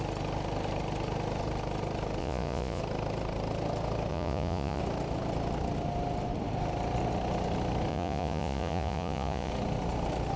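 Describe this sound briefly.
Racing kart engine heard from on board the kart as it drives out onto the track.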